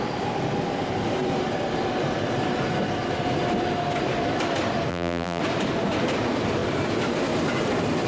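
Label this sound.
train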